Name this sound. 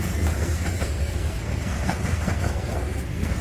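freight train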